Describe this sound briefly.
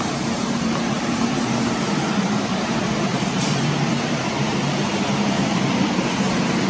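Train in motion: a steady running noise with a low, even hum underneath.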